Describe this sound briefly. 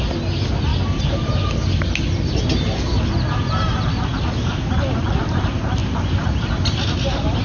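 Open-air ambience.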